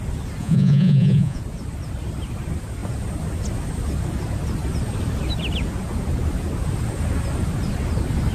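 A lioness gives one short, loud, low call about half a second in, then falls quiet against steady outdoor ambience with a few faint bird chirps. It is the call of a lioness in heat advertising to nearby males that she is ready to mate.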